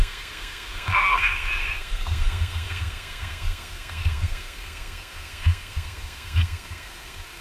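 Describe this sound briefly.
Wind rumbling on the camera microphone in uneven gusts, with a few brief faint sounds over it.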